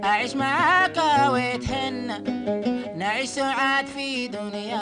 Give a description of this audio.
On Tuti island (Djazira Tuti)i recorded taxi driver and singer Abdellatief Ahmad Idriss.